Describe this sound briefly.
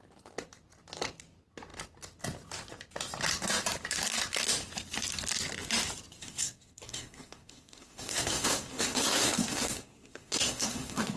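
Plastic packaging crinkling and tearing in several bouts with short pauses: the shrink-wrap seal on a plastic candy jar being peeled off, and the plastic-wrapped peanut bars rustling as they are handled and tipped out.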